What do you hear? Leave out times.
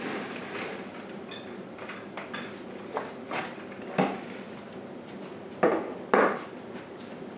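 Metal rod knocking and clinking against packed moulding sand in a wooden casting flask.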